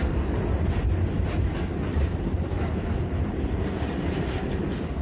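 New York City Subway A train car running through the tunnel, heard from inside the car: a steady rumble with a few wheel clacks over the rail joints.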